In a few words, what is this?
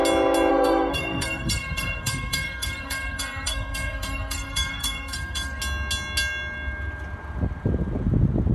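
railroad crossing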